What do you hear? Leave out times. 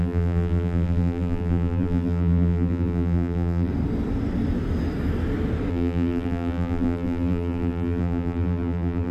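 KTX-Eum electric multiple unit departing a station, its cars rolling past close by with a steady rumble and a faint, steady high whine.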